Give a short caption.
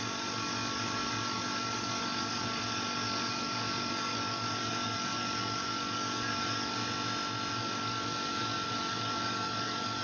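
7 HP semi-hermetic refrigeration compressor of a walk-in cold room running steadily: an even machine hum with several constant tones.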